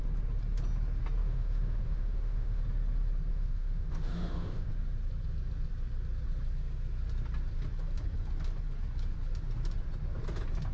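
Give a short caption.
Off-road van, most likely a UAZ-452 'bukhanka', heard from inside its cabin while driving on a rough forest track: a loud, steady low rumble of engine and road with knocks and rattles from the body.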